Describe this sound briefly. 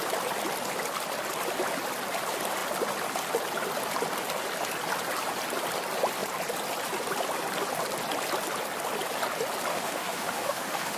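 Steady running water with a fine trickling texture, unchanging throughout.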